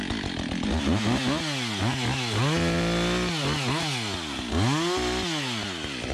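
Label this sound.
chainsaw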